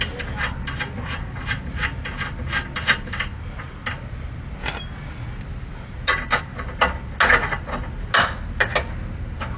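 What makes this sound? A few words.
wrench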